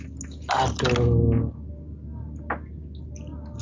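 Freshly caught yellowtail fusiliers flapping and slapping against a woven bamboo basket as they are handled. There are sharp rustling bursts about a second in and again near the end, with small clicks in the quiet between.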